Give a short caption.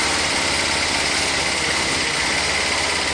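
Freshly rebuilt Jowett Javelin flat-four engine running steadily on a test stand in its first start-up, its speed held by hand at the carburettor and wavering slightly.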